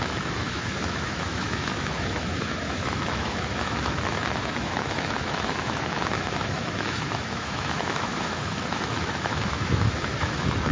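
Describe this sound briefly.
Heavy rain falling steadily.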